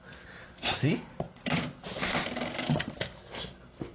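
Spring doorstop on the baseboard knocked by a puppy, giving several short twangs and rattles spread over a few seconds.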